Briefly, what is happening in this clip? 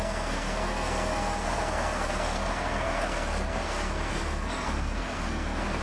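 Volvo L120F wheel loader's diesel engine running steadily as the machine drives.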